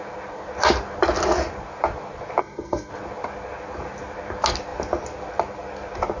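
Scattered light clicks and taps of a soldering iron tip working at solder joints on the underside of a TV circuit board as a resistor is being desoldered, with the hand-held board shifting; the sharpest click comes about a second in, followed by a short rustle.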